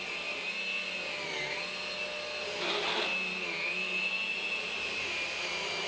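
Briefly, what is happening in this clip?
Numatic Henry Quick cordless stick vacuum running steadily on carpet, its motor giving a high whine.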